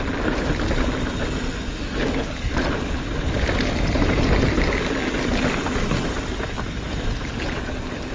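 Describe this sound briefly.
Hardtail mountain bike rolling fast over dirt singletrack: a steady rush of tyre noise and wind on the microphone, with occasional knocks and rattles from the bike as it hits bumps.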